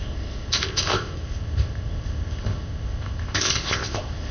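Ratcheting socket wrench clicking in two short runs, about a second in and again near the end, as it tightens a bicycle's front axle nut.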